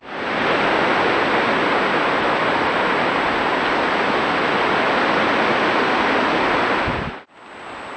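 Steady hiss of a trail camera's audio with a faint high whine running through it; the sound drops out briefly twice, just after the start and about seven seconds in, and is quieter after the second break.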